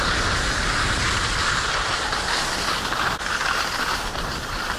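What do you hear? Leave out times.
Wind buffeting a camera microphone while skiing downhill, rumbling in gusts, over the steady hiss and scrape of skis running on packed snow.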